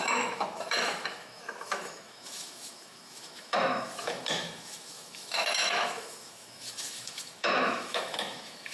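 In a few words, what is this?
wrench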